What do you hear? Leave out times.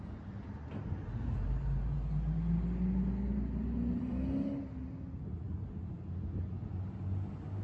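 Diesel semi trucks driving past, one engine rising in pitch as it accelerates away.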